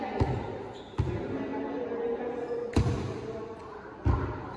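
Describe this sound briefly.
Volleyball being hit during a rally: about five sharp thumps of the ball striking hands and arms.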